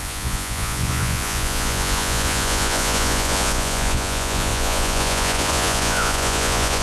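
Fountain jets spraying onto river water: a steady rushing hiss.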